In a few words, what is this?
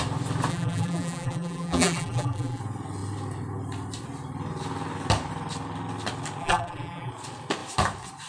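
vehicle engine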